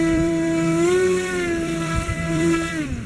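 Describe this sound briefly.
Homemade RC airboat's electric motor and propeller revving up and down in quick swells as the throttle is worked.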